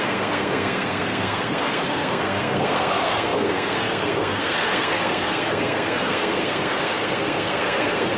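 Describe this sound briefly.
Modified underbone motorcycle held at high revs through its open aftermarket racing exhaust, a dense, steady noise loud enough to swamp the microphone.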